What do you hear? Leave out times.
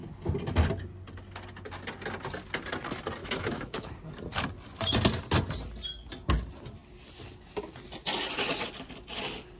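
A street vending machine being used: irregular rustling and clicks.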